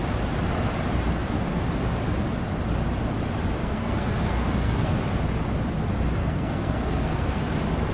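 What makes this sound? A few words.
waves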